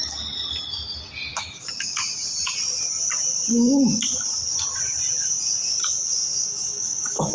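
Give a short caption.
Insects chirring in a steady high-pitched drone, with scattered small clicks.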